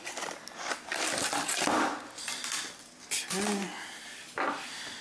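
Hands handling a small cardboard hard-drive retail box on a wooden table: irregular scraping and rustling with a few knocks, the loudest about one and a half seconds in, as the box is being opened.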